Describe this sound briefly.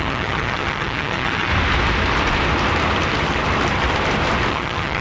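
Rain falling steadily on a sheet-metal roof.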